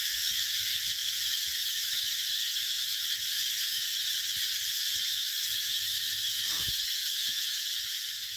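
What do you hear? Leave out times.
A very loud chorus of tropical insects, a wall of noise: an unbroken, high-pitched shrilling drone that holds steady without a pause.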